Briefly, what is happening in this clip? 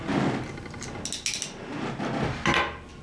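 Plastic spinning tops in a plastic battle stadium: scattered knocks and clatter of the top and of hands handling the parts.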